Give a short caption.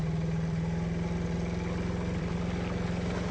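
Small motorcycle engine running steadily while riding.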